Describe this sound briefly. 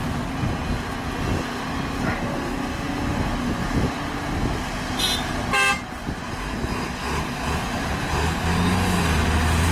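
Heavy diesel machinery working: excavator and dump truck engines running.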